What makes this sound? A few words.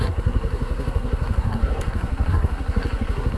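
engine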